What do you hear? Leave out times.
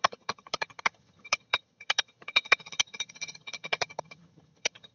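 A hammer tapping on a stone in quick runs of light blows with a faint metallic ring, dressing the face to wear away the mark left by the cutting blade.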